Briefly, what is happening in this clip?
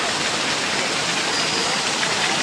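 Steady, even rush of running water, with no distinct splashes or drips.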